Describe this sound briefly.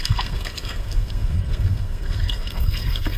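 A hooked trout splashing at the surface of a shallow stream as it is landed by hand, in two spells of splashing.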